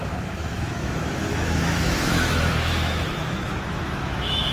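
Street traffic: a car drives past, its engine and tyres rising to a peak about two and a half seconds in and then fading. A short high-pitched tone sounds near the end.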